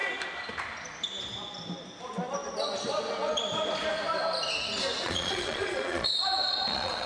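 Basketball game in a gymnasium: a ball bouncing on the hardwood court, sneakers squeaking in short high squeals, and players and onlookers calling out, all echoing in the large hall.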